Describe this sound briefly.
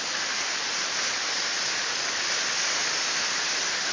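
Flow waterjet cutter engraving stone in low relief: the high-pressure water jet hisses steadily as it sprays over the slab in the water tank.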